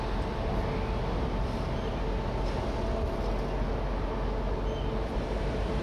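The passenger ferry Pride of Rotterdam's engines and machinery running as it comes in: a steady low rumble with a hum of several steady tones.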